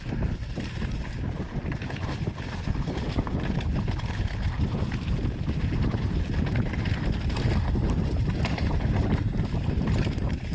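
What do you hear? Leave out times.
Wind rushing over the camera microphone on a downhill mountain bike run, with the bike knocking and rattling over the trail's bumps.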